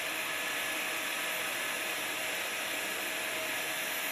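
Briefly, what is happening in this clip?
Aircraft turbine power unit running steadily on the flight line: an even rushing noise with a steady mid-pitched whine.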